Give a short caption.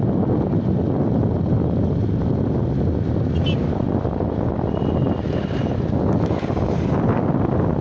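Loud, steady wind rush on the microphone mixed with the road and engine noise of a vehicle travelling along a highway.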